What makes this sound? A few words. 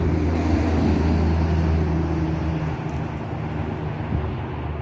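engine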